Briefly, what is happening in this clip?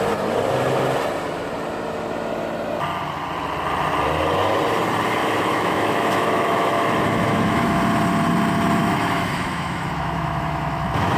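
Diesel engines of large John Deere farm tractors running hard under heavy load, in several clips cut together. The engine note changes abruptly at each cut.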